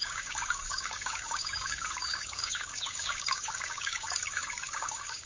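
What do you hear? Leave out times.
Running water trickling and babbling, with short high chirps scattered through it.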